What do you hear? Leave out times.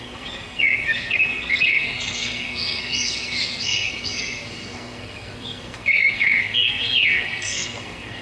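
Birds chirping.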